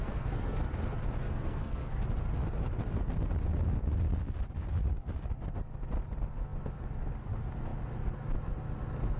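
Boat under way at sea: strong wind buffeting the microphone over the steady running of an Evinrude E-TEC outboard motor.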